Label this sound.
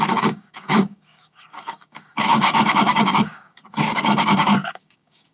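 hand file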